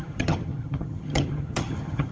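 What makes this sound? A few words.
fireworks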